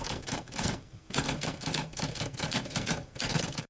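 Typewriter keys clacking in a rapid run, with a brief pause about a second in, cutting off abruptly shortly before the end.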